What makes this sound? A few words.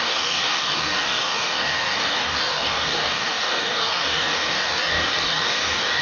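table saw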